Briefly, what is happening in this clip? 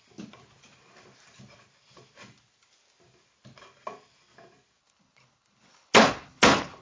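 An electric power tool's motor running as it cuts into a timber beam, its whine dipping and rising with the load.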